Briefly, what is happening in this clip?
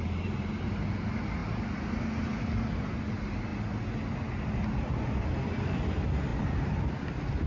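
Busy city-street traffic: a steady din of passing cars and vans with passers-by talking.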